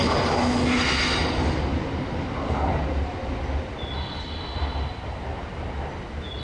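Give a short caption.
An electric train pulls away from the platform, its motor whine rising in pitch as it accelerates over a rolling rumble.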